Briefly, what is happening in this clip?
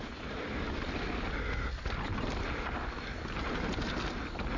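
Mountain bike descending a rough trail: wind buffets the microphone over a steady rumble of tyres and rattling knocks from the bike over bumps.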